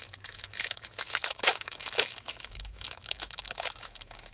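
Foil wrappers of Upper Deck hockey card packs crinkling and tearing as they are ripped open and handled: an irregular run of crackles, sharpest about a second and a half to two seconds in.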